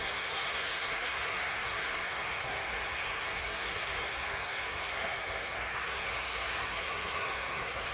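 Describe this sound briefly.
Narrow-gauge steam locomotive hauling a passenger train, heard from a distance as a steady rumble and hiss that grows slowly louder as it approaches.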